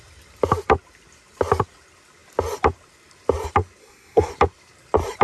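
Large cleaver-style knife chopping a folded sheet of fresh pasta dough into strips on a floured wooden board: the blade knocks on the wood in quick pairs, about once a second.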